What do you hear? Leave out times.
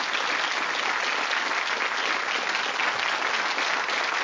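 Studio audience applauding steadily.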